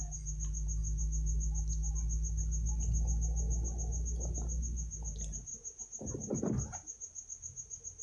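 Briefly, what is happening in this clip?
An insect trilling steadily, a high, fast-pulsing trill that never breaks.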